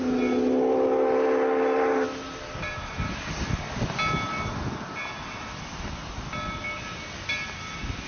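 Steam whistle of ALCO-built steam locomotive #97 sounding a loud blast that cuts off about two seconds in, as the engine departs. After it, a bell rings again and again over low pulsing and steam hiss.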